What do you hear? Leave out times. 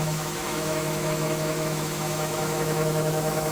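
Random orbital sander running steadily with a constant motor hum, its 80-grit pad sanding across painted MDF.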